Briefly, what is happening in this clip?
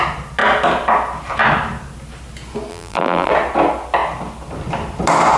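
Hammer blows on a wine barrel's steel hoop, about ten sharp strikes at an uneven pace, each with a short ring, knocking the hoop loose so it can be driven up off the staves.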